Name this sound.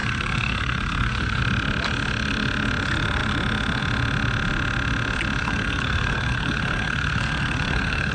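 motor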